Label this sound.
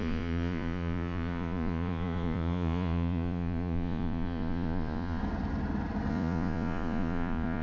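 helicopter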